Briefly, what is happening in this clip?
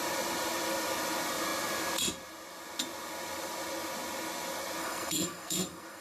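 Hammer blows on a hand punch driving a rivet hole through hot steel tong bosses on an anvil. The blows come as sharp metallic strikes in groups of two or three.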